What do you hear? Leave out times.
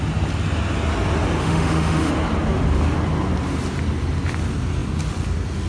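Passing road traffic.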